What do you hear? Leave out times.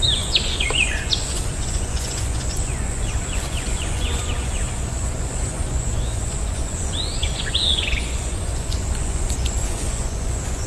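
Nature ambience track: birds give short, falling chirps now and then over a steady, high-pitched insect drone and a low background rumble.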